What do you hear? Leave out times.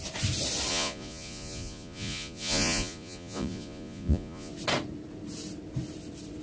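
Long, thin wooden rolling pin (oklava) rolling and sliding over stacked sheets of baklava dough on a floured wooden table, making repeated swishing, rubbing strokes. A few sharp wooden knocks come in between.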